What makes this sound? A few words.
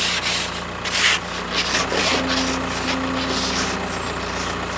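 ice scraper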